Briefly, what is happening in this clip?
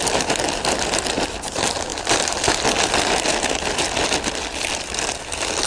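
Plastic rustling and crinkling as a sack of potting soil and a potted seedling are handled. The sound comes in spells.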